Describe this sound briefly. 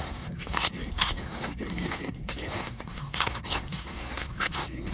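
Popcorn crunched and chewed close to the microphone, ASMR-style, with many sharp, irregular crunches.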